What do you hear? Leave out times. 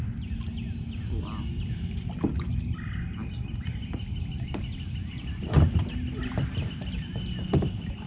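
Outdoor ambience from a kayak on flooded backwater.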